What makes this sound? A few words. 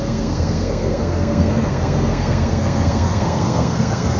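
vehicle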